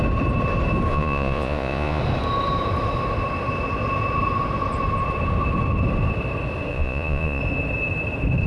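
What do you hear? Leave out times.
Empty autorack freight cars rolling past on a curve, the steady wheel-and-car noise fading as the train moves away.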